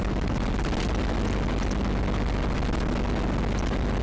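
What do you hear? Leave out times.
Hitachi 30Z mini excavator's diesel engine running loud, heard from inside the cab.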